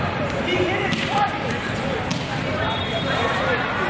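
The din of a busy indoor volleyball hall: many voices talking and calling, echoing in the big room, with a few sharp ball thuds from the courts.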